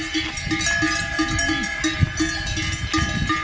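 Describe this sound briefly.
Many cowbells clanking on a herd of cattle walking by.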